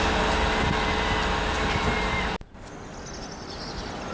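Steady outdoor railway-station background with a low hum from a diesel freight train approaching in the distance. The sound cuts off abruptly about two and a half seconds in, leaving a quieter background.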